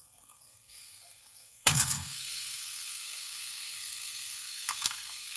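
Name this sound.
escaping gas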